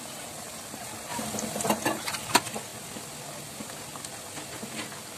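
Onion vadas deep frying in hot oil: a steady sizzle, with a few sharper crackles or clicks about one and a half seconds in.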